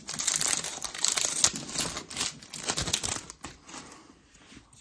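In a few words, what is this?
foil wrapper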